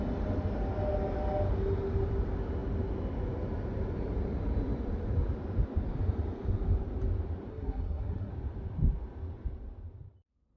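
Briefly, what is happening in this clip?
Double-deck regional electric train running past.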